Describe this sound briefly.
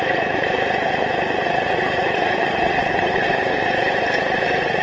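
Shallow river rapid rushing steadily over stones, heard from right at water level.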